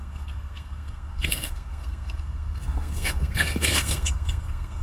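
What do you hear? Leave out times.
Camera handling noise: faint scattered clicks and short rustles as the camera is set and adjusted low among grass stems, with a few louder knocks, over a steady low rumble.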